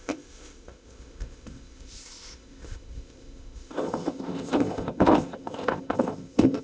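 PVC drain pipe and fittings knocking and clattering as they are handled and set down: one sharp knock near the start, then a quick run of knocks in the second half, the loudest just before the end.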